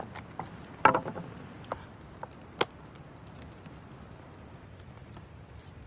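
A few sharp clicks and knocks of a knife and raw meat being handled on a wooden platter, the loudest cluster about a second in, then only faint background.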